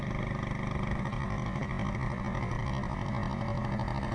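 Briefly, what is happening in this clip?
Small boat motor running steadily, a constant low hum that holds its pitch throughout.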